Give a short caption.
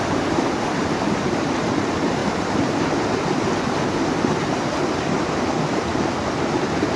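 Mountain river rushing steadily over boulders and small rapids.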